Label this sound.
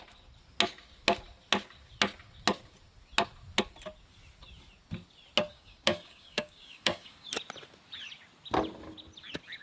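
chopping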